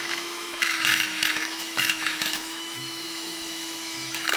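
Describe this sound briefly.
A 12-volt handheld car vacuum cleaner spins up and runs with a steady motor whine.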